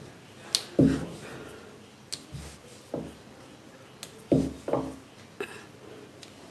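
Wooden rolling pin rolling out small puri dough rounds on a stone counter: scattered soft knocks and taps of the pin and hands against the stone, irregularly spaced, with a couple of sharper clicks.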